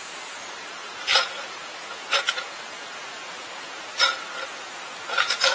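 Light, sparse clicks from a hand-turned oil filter can cutter being rotated around a spin-on aircraft oil filter's can: single clicks with quick double clicks between them, over near-silent room tone.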